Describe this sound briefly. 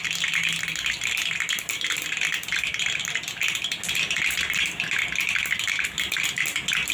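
Mustard seeds spluttering in hot oil in a kadai: a dense, even crackle of many small pops and sizzles, the tempering stage that the cook waits for before adding onion.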